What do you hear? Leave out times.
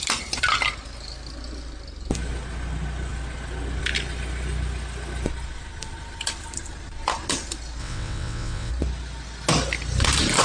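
A car tyre crushing small objects on concrete, including a plastic toy and a plastic cup: a string of sharp cracks, snaps and clinks at irregular intervals, over the low steady running of the car's engine.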